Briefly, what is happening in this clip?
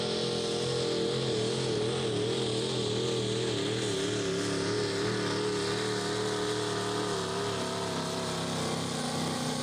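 Pro stock diesel pulling truck's engine running hard under full load through a pull.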